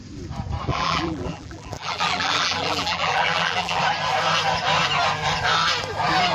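A flock of domestic geese honking, many short calls overlapping, getting busier and louder from about one and a half seconds in.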